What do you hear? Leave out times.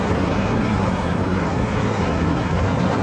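Road traffic.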